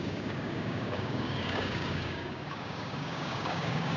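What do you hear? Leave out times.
Street traffic noise.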